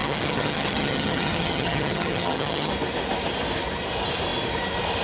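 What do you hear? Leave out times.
Freight train's covered hopper cars rolling past in a steady rumble and clatter of steel wheels on rail, with a steady high tone running underneath.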